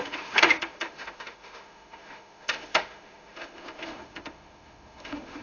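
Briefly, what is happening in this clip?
Irregular short clicks and knocks of plastic parts and wiring being handled inside a floor-standing air conditioner with its front panel off, a dozen or so scattered through.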